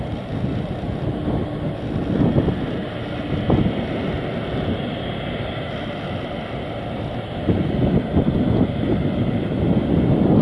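Jet engines of a twin-engine airliner at takeoff thrust as it climbs away, a steady rumble. Gusts of wind buffet the microphone now and then, hardest near the end.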